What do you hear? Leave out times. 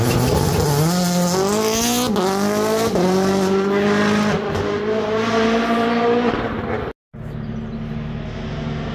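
Two rally cars at full throttle, one after the other.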